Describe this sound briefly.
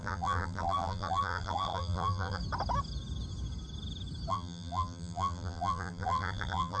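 White-breasted waterhen calling.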